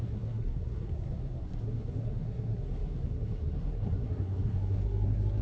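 Cessna Cardinal's single piston engine droning low, heard inside the cockpit. It grows louder from about three and a half seconds in as power comes up for the takeoff roll.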